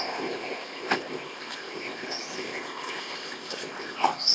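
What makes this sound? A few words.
animal chirp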